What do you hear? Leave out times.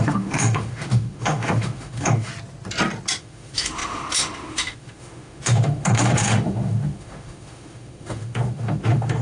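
Irregular metallic clicking and scraping of a wrench turning on a Price Pfister tub and shower valve stem through the tile opening. It comes in short bursts with pauses.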